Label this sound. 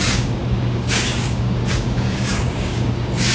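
ceiling fan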